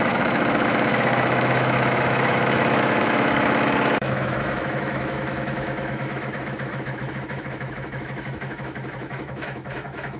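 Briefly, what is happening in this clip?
Wilesco D21 toy steam engine starting up.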